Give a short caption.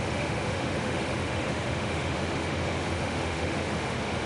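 Cummins ISL9 diesel engine of a NABI 40-SFW transit bus running, heard from inside the bus.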